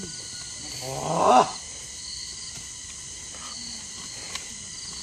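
Steady chorus of insects buzzing and chirping, with one short, loud rising vocal call about one and a half seconds in.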